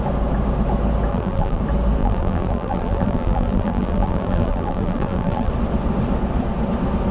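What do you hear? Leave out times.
Bus cruising at highway speed, heard from inside the cabin: a steady engine drone over deep road rumble, with a few faint rattles.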